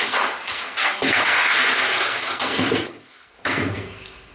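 Long sheet-metal profiles clattering and knocking as they are handled and set down: a run of rattling metal knocks for about three seconds, a brief pause, then a few more knocks near the end.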